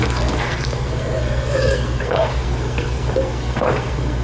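Close-miked swallowing as a drink is taken from a glass jar: a few short gulps, spaced about a second apart in the second half, over a steady low hum.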